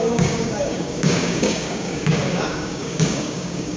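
A basketball bounced on a painted concrete court: four bounces about a second apart.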